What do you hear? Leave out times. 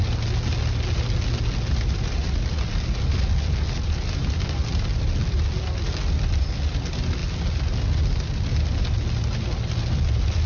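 Heavy rain on a moving car and the steady low rumble of tyres on a wet highway, heard from inside the cabin.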